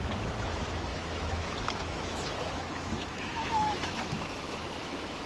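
Steady rush of a rocky mountain creek's running water, with a few faint clicks.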